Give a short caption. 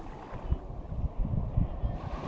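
Ocean waves breaking and washing up on a sandy beach.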